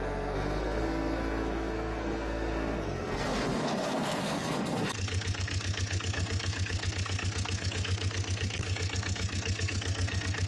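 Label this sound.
engine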